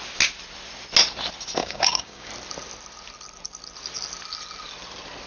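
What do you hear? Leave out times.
Plastic bottle of sparkling water being twisted open: the screw cap clicks and crackles.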